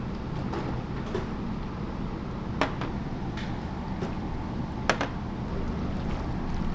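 Kitchen work sounds: a few sharp clacks and knocks, the loudest about two and a half and four and a half seconds in, over a steady low hum.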